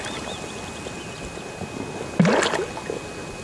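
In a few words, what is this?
water splash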